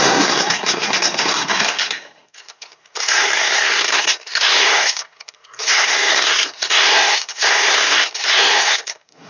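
The plastic carriage of an LK150 knitting machine being pushed back and forth across the needle bed, knitting rows. There is one long pass of about two and a half seconds, then after a short pause six shorter strokes, each under a second with brief gaps between them.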